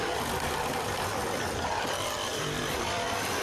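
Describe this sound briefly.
Leopard hollow-chisel mortising machine running steadily, its square chisel and auger cutting a mortise into a wooden beam.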